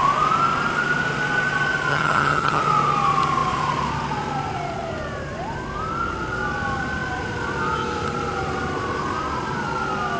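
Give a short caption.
Emergency vehicle sirens on responding fire apparatus wailing, several at once with overlapping rises and falls, over a steady low engine hum.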